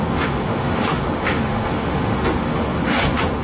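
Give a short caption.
Scattered light clicks and taps, about eight in all, from handling parts inside the open casing of an outdoor air-conditioning unit, over a low steady rumble.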